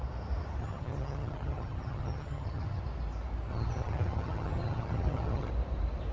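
Steady low rumble with faint, scattered bird chirps high above it.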